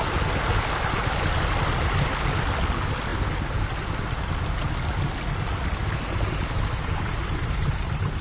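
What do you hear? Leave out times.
Steady rushing of falling water, like a sheer waterfall spilling into a pool, with a low rumble underneath.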